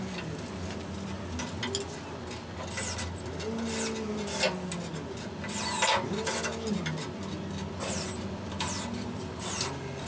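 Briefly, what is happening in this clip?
Cordless drill driving screws into wooden battens on a slate pool-table bed in a few short bursts, the motor speeding up and slowing down each time. Around it are sharp clicks and knocks from screws, tools and the wood strips being handled.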